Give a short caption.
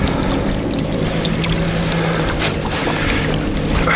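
Steady low motor hum aboard a small boat.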